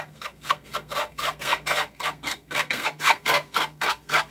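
Wire whisk stirring a dry flour-and-brown-sugar mix in a mixing bowl to break up sugar clumps: a steady run of short scratchy strokes, about four a second.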